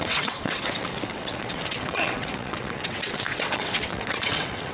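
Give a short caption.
Indistinct talk from a group of young men, broken by several sharp smacks.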